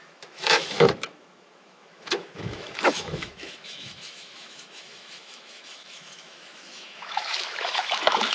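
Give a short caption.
Scattered knocks and thumps on a small fishing boat's hull.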